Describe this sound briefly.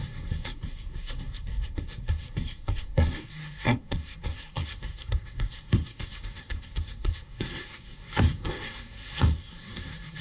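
Kitchen handling sounds: irregular light taps and clicks.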